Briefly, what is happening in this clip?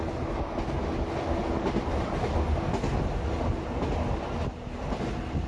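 Shinano Railway 115 series electric train (KuMoHa 115-1067, a motor car) running at speed, heard inside the carriage with the windows open: a steady rumble of wheels on rail, a hum that comes and goes, and clickety-clack over rail joints.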